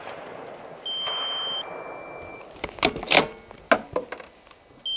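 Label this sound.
rifle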